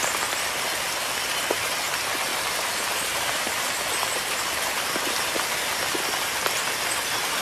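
Rain falling: a steady hiss with scattered faint ticks of drops.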